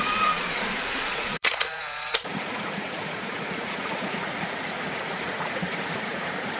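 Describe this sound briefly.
Shallow rocky mountain creek rushing and gurgling over stones, a steady rush of water close to the microphone.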